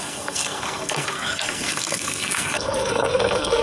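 Water pouring from a clear plastic tube into a tub of water, with a steady trickle and frequent small splashes and drips. About three seconds in the sound changes to a closer, bubbling rush of water at the tube's outlet.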